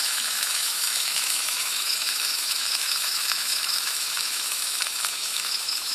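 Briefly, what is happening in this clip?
Meat frying in a skillet over a charcoal fire.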